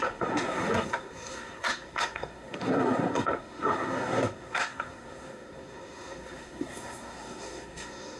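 Dinette tabletop being slid on its pedestal mount after its latch is released: sliding scrapes broken by several sharp clicks and knocks, stopping about four and a half seconds in.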